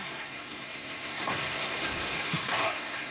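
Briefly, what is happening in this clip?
Diced potato and eggplant sizzling in hot oil in a kadai while a spatula stirs and scrapes them against the pan.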